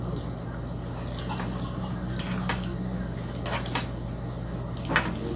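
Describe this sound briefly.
Person eating spaghetti carbonara close to the microphone: chewing and wet mouth sounds, with scattered sharp clinks of a metal fork on a ceramic bowl, over a steady low hum.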